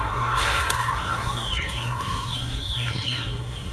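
Domestic chickens clucking, with short falling calls about once a second, over a steady low hum.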